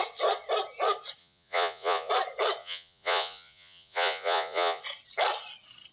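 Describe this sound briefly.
Recorded dog barking played through a small speaker by a DFPlayer Mini MP3 module, the sound of the PIR motion alarm going off.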